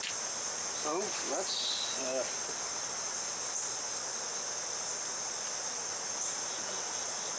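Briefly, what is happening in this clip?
A steady, high-pitched insect trill runs throughout over the softer buzz of honey bees around an open hive.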